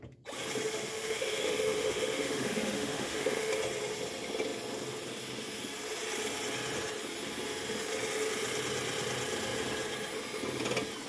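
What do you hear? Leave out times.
Cordless 20V drill running, boring a hole through the lid of a bottle. It runs briefly, stops for a moment.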